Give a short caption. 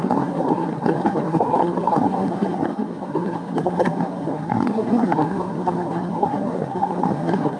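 Steady underwater water noise, a low bubbling, gurgling rush with scattered faint clicks.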